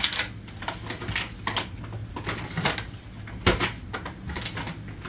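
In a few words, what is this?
handling noise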